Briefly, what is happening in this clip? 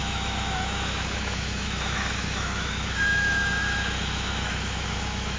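An angle grinder fitted with a chainsaw bar-and-chain attachment running steadily as it cuts into the limbs of a fallen tree.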